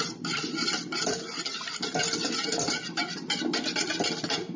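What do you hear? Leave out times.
Wire whisk beating milk and egg into a French toast batter in a stainless steel bowl, its wires clicking rapidly against the metal.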